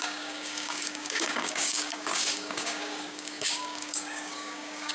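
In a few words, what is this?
spoon stirring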